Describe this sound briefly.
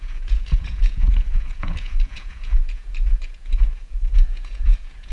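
Paintball markers firing: a handful of sharp pops.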